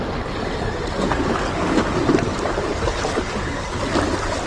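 Riverside ambience: a steady wash of river water lapping against jetty rocks, mixed with wind.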